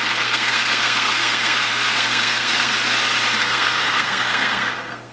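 Countertop blender motor running steadily at speed, grinding fried onions and yogurt in its glass jar into a smooth paste. It stops about four and a half seconds in and the sound dies away within half a second.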